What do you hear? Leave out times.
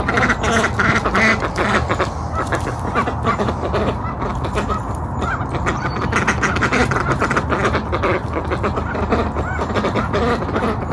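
Ducks quacking while billing through wood-chip mulch for slugs, with a steady patter of small clicks and rustles from their bills in the mulch.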